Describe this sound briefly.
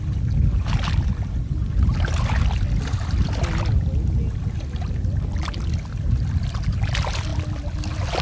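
Water splashing and lapping around a small wooden canoe among bamboo net stakes.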